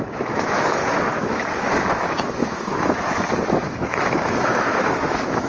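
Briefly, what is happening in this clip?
Wind buffeting the microphone of a skier's camera while skiing downhill, with skis hissing and scraping over packed snow.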